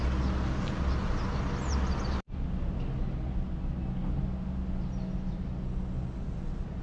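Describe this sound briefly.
Outdoor traffic and vehicle noise around a parking lot: a steady low rumble.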